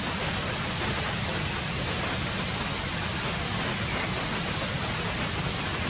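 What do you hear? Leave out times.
Steady insect chorus: one even, high-pitched buzz that holds without change, over a faint background hiss of outdoor ambience.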